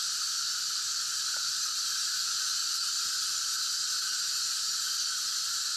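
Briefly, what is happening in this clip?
A steady, high-pitched insect chorus, cicadas by its sound, holding several pitches at once and growing gradually louder.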